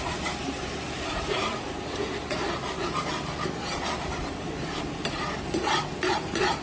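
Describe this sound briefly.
A metal slotted spatula stirring and scraping a flour-thickened sardine sauce that sizzles in a frying pan.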